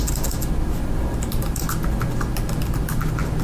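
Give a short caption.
Typing on a computer keyboard: an uneven run of quick key clicks.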